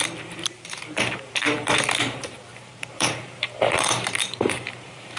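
Poker chips clicking together in short clattering clusters as players handle and stack them at the table.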